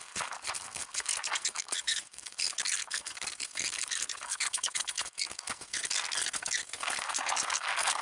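Footsteps in rubber boots crunching and squeaking through snow at a walking pace, a dense, continuous run of crisp crunches.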